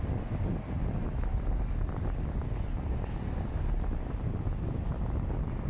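Steady wind rumble buffeting the microphone of a camera carried on a moving bicycle.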